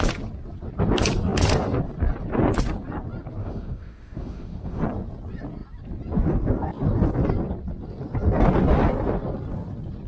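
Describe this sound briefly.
A flock of snow geese honking overhead, with sharp shotgun reports in two volleys.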